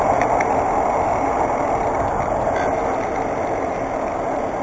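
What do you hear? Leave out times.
Steady muffled rushing of a BMX bike rolling along a concrete sidewalk.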